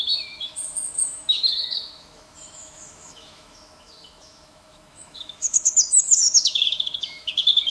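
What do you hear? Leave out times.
Songbirds singing.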